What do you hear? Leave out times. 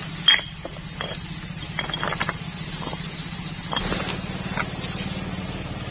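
Flat stones knocking and clacking against one another as they are picked up and set in place: several sharp, separate knocks. Behind them runs a steady chorus of chirping insects.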